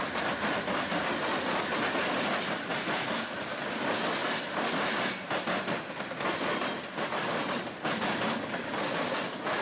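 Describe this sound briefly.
Norfolk Southern freight train led by two GE Dash 8-40CW diesel locomotives approaching and passing, its horn sounding as it nears.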